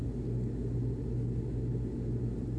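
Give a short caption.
A Miller packaged air-conditioning unit running, heard through a house register: a steady low hum with a rumbling rush of air, unchanging throughout.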